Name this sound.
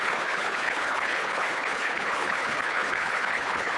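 applause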